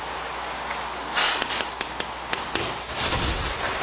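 Steady hiss of microphone and recording noise, with a brief rustling burst about one and a half seconds in and a louder rumbling rustle near the end.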